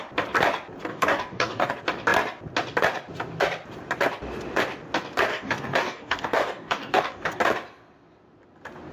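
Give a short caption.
Skateboard clattering on stone paving during beginner trick attempts.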